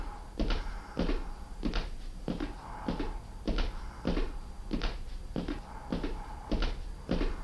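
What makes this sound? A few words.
footsteps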